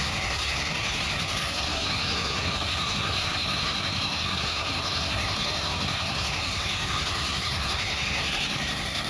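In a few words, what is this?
motorcycle engine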